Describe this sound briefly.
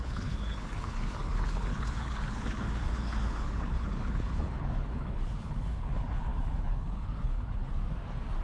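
Lada Granta's four-cylinder petrol engine running steadily.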